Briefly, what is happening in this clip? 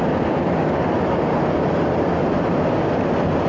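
Cabin noise of a rubber-tyred Montréal Métro train in motion.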